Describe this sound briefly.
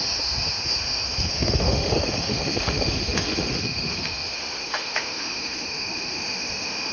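A steady, high-pitched insect chorus of several shrill tones, heard throughout.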